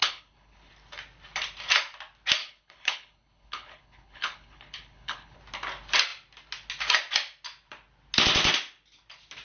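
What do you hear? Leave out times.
Gas blowback airsoft SCAR rifle firing on full auto in short, irregular bursts of sharp cracks, the bolt cycling with each shot.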